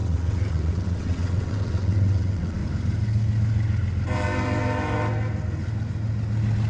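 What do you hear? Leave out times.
CSX freight train passing close by.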